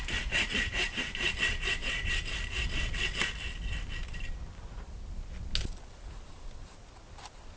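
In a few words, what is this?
bow saw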